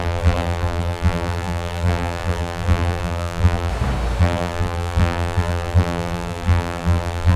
stere-atmo-schoeps-m-s-forest-drums
distant drums in Forrest